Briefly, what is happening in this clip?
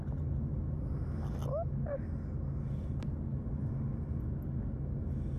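Steady low rumble of a car heard from inside the cabin, engine and road noise together. Scattered light clicks run through it.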